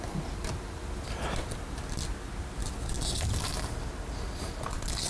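A 2018 Bowman Baseball pack wrapper being torn open and crinkled by hand, in two short spells: one about halfway through and one near the end. A few faint ticks come before it.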